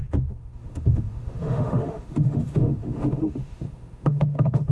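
Irregular knocks, thumps, scrapes and a few sharp clicks from someone handling tools and a power cord on a truck roof, just after cutting a flue hole.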